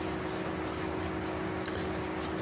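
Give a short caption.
Room tone with a steady low hum and hiss, broken by a few brief soft rubs and taps of hands brushing together and against a sweatshirt.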